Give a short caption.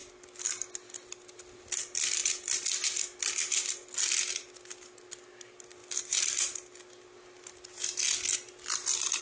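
Plastic mirror cube being turned by hand, its layers clicking and clacking in quick bursts of several turns at a time, with short pauses between the bursts.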